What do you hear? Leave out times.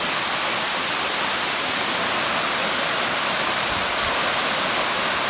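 Crabtree Falls waterfall: a steady, even rush of water cascading down the rock face into the plunge pool.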